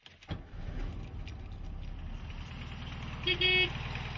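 Air-cooled Volkswagen Beetle engine starting up about half a second in and running at a steady, evenly pulsing idle. A short steady beep sounds about three and a half seconds in.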